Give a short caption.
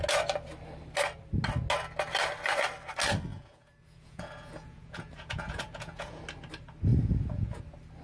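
Sharp metallic clicks and taps from handling an AR-15 lower receiver and working its newly fitted extended bolt catch, in small clusters, with several dull handling thumps.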